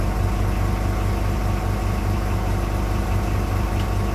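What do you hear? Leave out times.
Small boat's motor running steadily at low, idling-range speed, a constant low hum with a droning pitch that does not change.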